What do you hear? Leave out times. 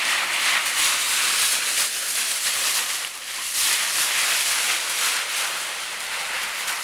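Deep, dry leaf litter rustling and crunching as a chocolate Labrador retriever plows and noses through it.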